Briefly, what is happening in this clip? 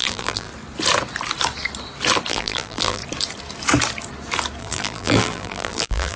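Hands pressing and kneading slime.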